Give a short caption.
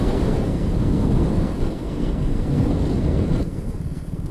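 Wind rushing over the helmet microphone while riding a KTM Duke 200, with the motorcycle's single-cylinder engine running underneath.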